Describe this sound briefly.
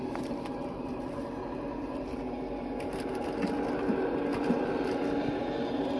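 Simulated diesel truck engine from a GT Power multi-function sound unit in a Tamiya King Hauler RC truck, playing through its small speaker as the truck drives, its pitch rising and falling with the throttle. Underneath are the electric drivetrain and the tyres crunching over dry grass and dirt.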